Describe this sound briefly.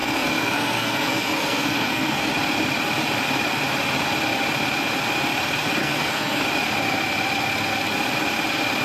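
Food processor motor running steadily with a constant whine, kneading wheat-flour dough in its bowl.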